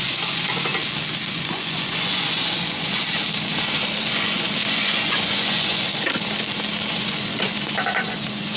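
Brisket sizzling steadily as it sears on a hot barbecue grate, sealing the outside before a slow cook. A few sharp clicks of metal tongs against the grate come about five and a half and seven and a half seconds in.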